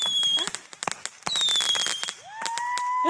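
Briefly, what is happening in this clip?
A 25-shot consumer firework cake firing: volleys of rapid crackling reports, each with a short falling whistle.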